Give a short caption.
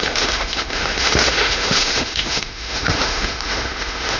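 Rustling and crackling of dry leaves and brush underfoot, with scattered clicks.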